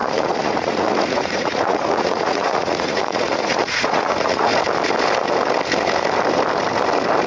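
International B-275 tractor engine running steadily under load while pulling a plough through the soil.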